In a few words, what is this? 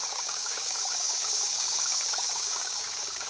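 water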